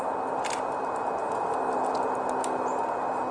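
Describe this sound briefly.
A red-bellied woodpecker pecking at a wooden stump feeder: a few sharp, irregular taps over a steady outdoor background rush.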